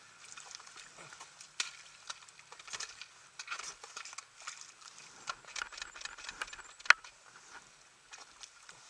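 Irregular knocks, clicks and scuffs of a dirt bike being pushed and hauled out of deep mud, with one sharp knock about six and a half seconds in.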